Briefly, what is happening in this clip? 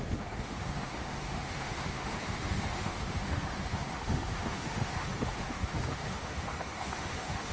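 A vehicle driving on a rain-soaked, partly flooded road: a low engine rumble under a steady hiss of tyres on water and rain.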